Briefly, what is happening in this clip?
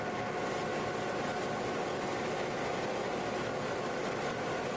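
Diesel locomotives, among them Victorian Railways T-class T342, running as they pull a train slowly away along the platform. It is a steady, loud engine drone with held tones.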